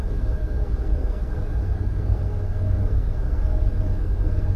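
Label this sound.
rumble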